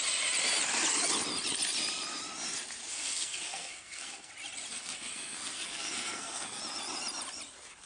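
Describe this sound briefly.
Traxxas Stampede electric RC monster truck's brushed motor whining in repeated surges as it accelerates and spins donuts, with its tyres scrabbling on loose gravel.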